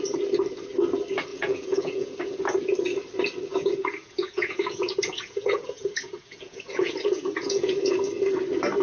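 Bathroom tap running into a sink, with steady flow, splashing and drips, as a little water is added to a shaving soap to soften it.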